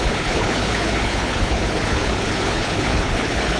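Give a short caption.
Grated-potato tikkis frying in hot mustard oil in a pan, a steady sizzle, with a low rumble underneath.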